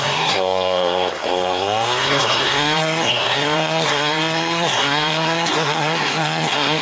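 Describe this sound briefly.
Gas trimmer with a geared saw-blade attachment, its engine revving up and down over and over as the blade cuts into privet and wisteria brush.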